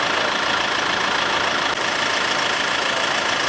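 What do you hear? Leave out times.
An engine idling steadily, heard as an even, constant drone with hiss.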